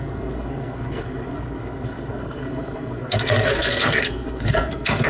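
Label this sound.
water tap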